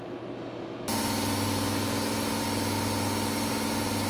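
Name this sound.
CNC mill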